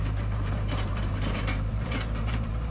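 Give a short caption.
Cat E120B excavator's engine running steadily under load while its bucket shoves and lifts a pile of brush.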